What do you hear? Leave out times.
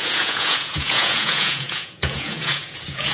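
Clear plastic protective film on a diamond painting canvas crinkling as hands lift it off the sticky surface and smooth it down.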